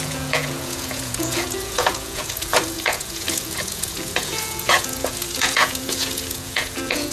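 Wooden spatula stirring and tossing rice in a hot nonstick wok, with irregular scrapes and knocks over a steady frying sizzle. The frying sound cuts off suddenly near the end.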